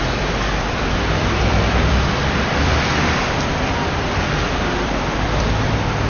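Steady noise of a busy city street: a constant low rumble of vehicle traffic with a broad hiss over it.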